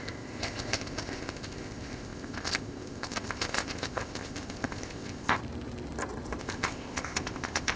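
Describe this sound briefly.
Hamster gnawing on a Cheez-It cheese cracker: irregular sharp crunches and small clicks as it bites off pieces, some coming in quick clusters.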